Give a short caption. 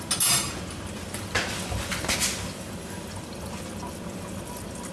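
A spoon stirring coffee in the glass upper bowl of a Bodum Pebo vacuum coffee maker, clinking against the glass in scattered taps.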